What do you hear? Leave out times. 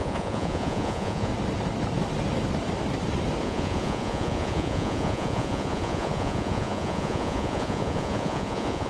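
Empty grain hopper wagons rolling past close by, a loud steady rumble and rattle of steel wheels on the rails.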